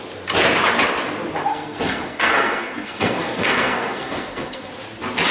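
About half a dozen sharp knocks and clacks of foosball play, rods and hard ball striking the table, the loudest near the end.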